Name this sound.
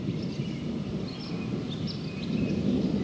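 thunder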